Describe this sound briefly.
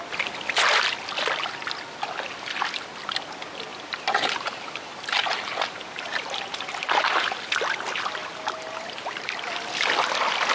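Hands and feet splashing and squelching in shallow muddy water at a rice-field bank.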